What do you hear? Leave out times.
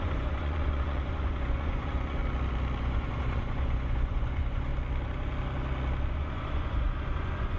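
Fiatagri 110-90 tractor's diesel engine running steadily under load while pulling a plough through the soil.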